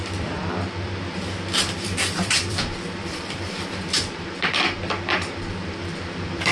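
Paper handled as a greeting-card envelope is opened and the card pulled out: short, scattered rustles and crackles over a faint steady hum.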